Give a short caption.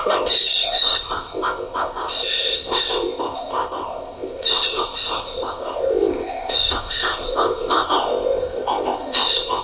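Barred owl calls.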